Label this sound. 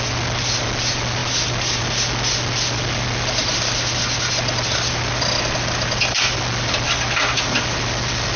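charcoal pencil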